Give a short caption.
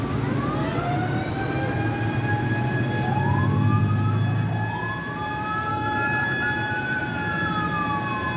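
Fire engine sirens at close range over the rumble of engines. One siren glides up and holds a steady tone.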